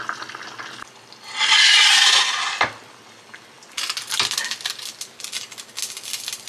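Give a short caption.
Cooking sounds around a pot of boiled chicken broth.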